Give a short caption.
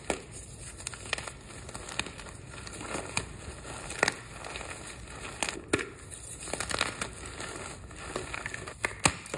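White reformed gym chalk crunching and crumbling as hands squeeze and break blocks into powder: a dense, irregular run of small crackles and crunches.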